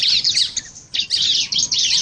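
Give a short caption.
Bar-winged prinia (ciblek) singing.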